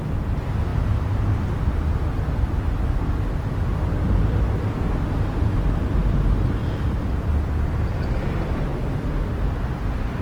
berlin: tegeler straße - the city, the country & me: waste land
traffic noise at a construction site wasteland
the city, the country & me: august 31, 2013
Berlin, Germany, 31 August 2013